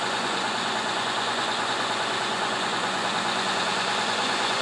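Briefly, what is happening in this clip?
Heavy diesel forestry machinery running steadily.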